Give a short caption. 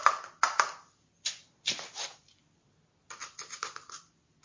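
Wet perlite scooped with a spoon and dropped into a clear plastic cup: irregular gritty crunching and scraping, a few scoops in a row, the granules rattling against the spoon and the thin plastic.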